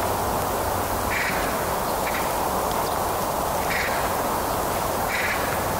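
Short, harsh bird calls, about six of them, each on its own and roughly a second or so apart, over a steady low background rumble.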